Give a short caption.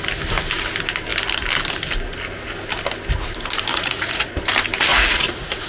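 Plastic food packaging being handled.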